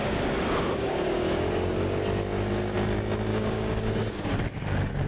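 Wind rushing over a helmet-mounted action camera's external microphone with the helmet visor open, over a motorcycle engine running. The engine pitch rises gently from about half a second in, as the bike accelerates, and eases off near the end.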